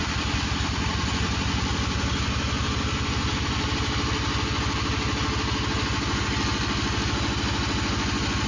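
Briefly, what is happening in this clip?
Vertical band sawmill running steadily.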